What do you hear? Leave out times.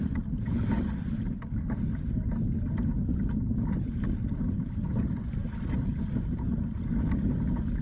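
Steady rumbling wind noise on the microphone, with water washing along the hull of a pedal kayak under way on choppy sea.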